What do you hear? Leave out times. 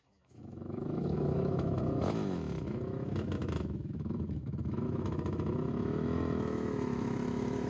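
ATV engines at full throttle in a street drag race.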